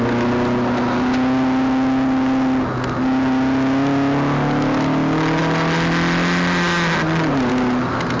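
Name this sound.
car engine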